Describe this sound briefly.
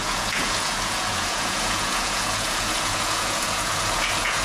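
Thick buro sauce with garlic sizzling steadily in a frying pan on a gas stove.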